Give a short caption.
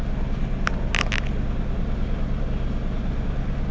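Heuliez GX 127 city bus's diesel engine idling steadily at a stop.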